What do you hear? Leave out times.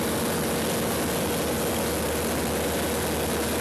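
A light high-wing aircraft's two-cylinder engine and propeller in steady cruise flight, heard loud from inside the cockpit: a constant drone with a steady hum and rushing wind, unchanging throughout.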